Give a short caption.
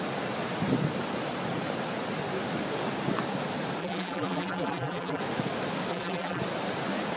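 Large waterfall rushing, a loud, even, steady noise of falling water.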